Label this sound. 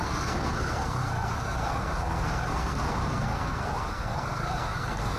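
siren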